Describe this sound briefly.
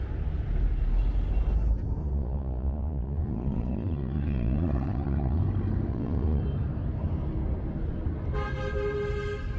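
Street traffic.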